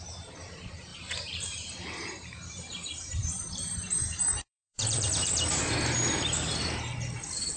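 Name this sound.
birds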